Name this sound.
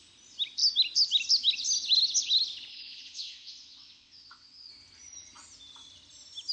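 bird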